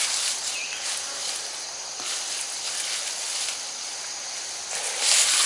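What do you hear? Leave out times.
Peanut plants being pulled up by hand and handled.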